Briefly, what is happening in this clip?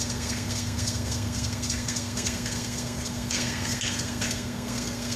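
Light, scattered metallic ticks and taps as the crankshaft vibration damper is worked loose and slid off the engine's front.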